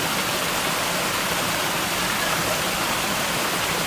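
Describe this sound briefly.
A small stepped garden cascade, with water tumbling over rock ledges and splashing down a rocky stream bed in a steady, unchanging rush.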